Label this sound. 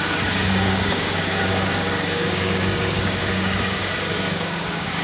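combine harvester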